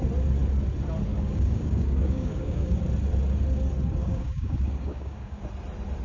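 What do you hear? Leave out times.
Low rumble of a moving cruise boat's engine.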